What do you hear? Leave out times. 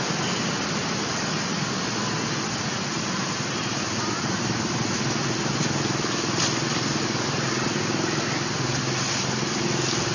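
Steady outdoor ambience: a continuous high, thin insect drone over a low, distant engine-like hum.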